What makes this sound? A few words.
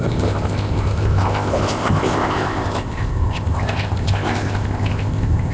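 water splashing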